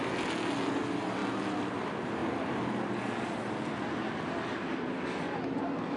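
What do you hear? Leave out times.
A pack of sportsman stock cars racing flat out on a paved short oval: several engines running together in a loud, steady drone whose pitch wavers as the cars pass.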